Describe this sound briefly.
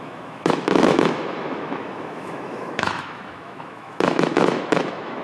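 Aerial fireworks shells bursting.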